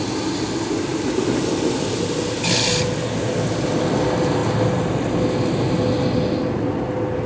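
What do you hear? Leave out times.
Automatic tunnel car wash heard from inside the car: a steady rumble of water and machinery on the body.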